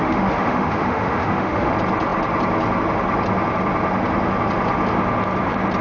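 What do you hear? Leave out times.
Caterpillar V8 diesel of a Ford F800 truck running steadily at low road speed, heard from inside the cab, with occasional light clicks and rattles.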